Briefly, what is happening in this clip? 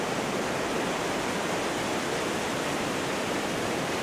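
Small surf waves washing steadily over a shallow, flat beach: a constant rushing of water with no distinct breaks.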